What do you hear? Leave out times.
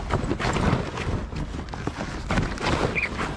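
Stiff mainsail cloth rustling and crumpling as the sail is pulled down the mast and handled, with irregular knocks and clatter.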